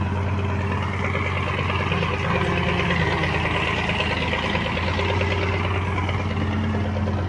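Small passenger motorboat's engine running steadily under way, a constant low hum, with a rushing hiss of water and wind that swells through the middle.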